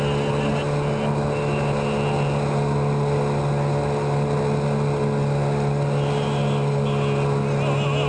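Yamaha 9.9 hp two-stroke kicker outboard running at wide open throttle, pushing a loaded 17-foot boat; the engine drone holds steady at one pitch.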